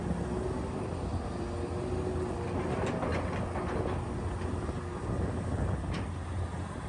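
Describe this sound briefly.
Large hydraulic excavator at work digging: its diesel engine runs continuously under load with a steady hum, punctuated by many sharp clanks and knocks.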